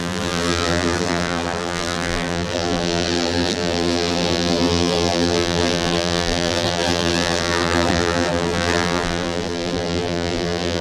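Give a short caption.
Ocean surf washing and breaking around a wading angler, with wind buffeting the microphone.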